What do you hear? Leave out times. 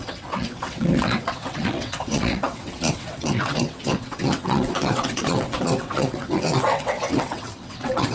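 A pen of young pigs grunting, many short, irregular calls overlapping throughout.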